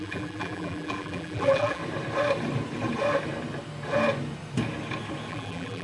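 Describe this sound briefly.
Steady background hum with a few light clicks and taps of small brass lock parts, key pins and the lock plug, being handled while re-pinning the lock.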